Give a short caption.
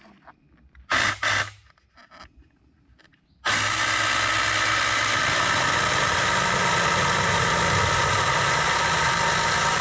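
Mini electric chainsaw.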